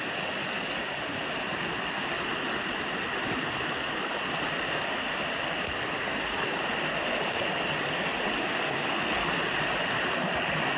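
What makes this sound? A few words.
creek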